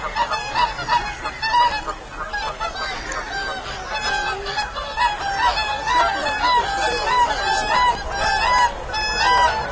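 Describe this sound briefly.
A large flock of waterbirds calling.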